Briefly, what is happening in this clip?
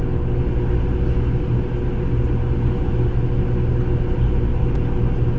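Steady low mechanical hum with a light hiss from running aquarium equipment.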